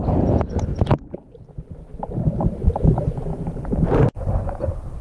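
Lake water sloshing and gurgling around a camera held just under the surface, muffled, with many small ticks and knocks. The sound cuts out sharply for an instant about four seconds in.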